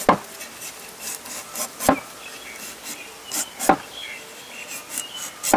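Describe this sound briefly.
A heavy cleaver blade shaving thin strips off a raw carrot: a run of short, crisp scraping strokes.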